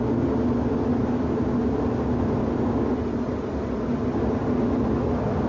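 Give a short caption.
Steady low hum of a bathroom ceiling exhaust fan.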